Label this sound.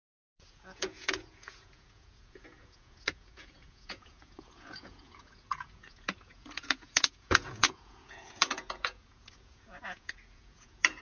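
moka pot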